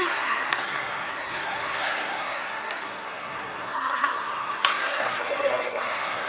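Ice hockey rink ambience during play: a steady hiss of skates and arena noise, with faint distant shouts. There is one sharp crack from the play just before five seconds in.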